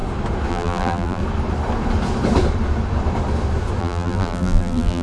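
Sleeper train carriage running along the track, heard from inside a sleeping cabin: a steady low rumble of the wheels and car body.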